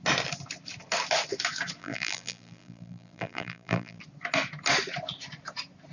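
Handling noises of a cardboard trading-card box being opened and its packaging pulled out: irregular clicks, scrapes and crackles, with a few louder ones about half a second, a second and a half, and four and a half seconds in.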